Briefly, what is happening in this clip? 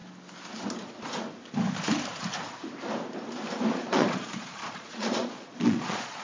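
Green coconuts knocking and thudding against one another as they are handled, unloaded and pulled by hand from a heap, in an irregular run of knocks.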